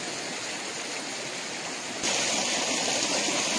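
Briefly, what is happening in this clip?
Shallow stream running over rocks.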